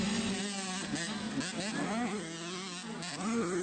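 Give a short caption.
Several 85cc two-stroke motocross bikes racing, their engines revving up and down as they take the corners.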